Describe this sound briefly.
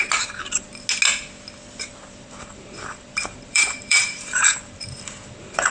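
A metal spoon clinking and scraping against a small ceramic bowl as dry powder (ground fenugreek and crushed camphor) is stirred. The loudest knocks.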